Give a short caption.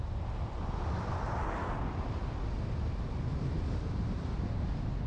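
Wind buffeting the microphone of a moving camera, a heavy uneven low rumble.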